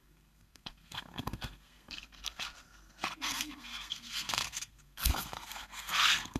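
Pages of a picture book being turned and handled: paper rustling and scraping with small clicks, the longest swish about five and a half seconds in.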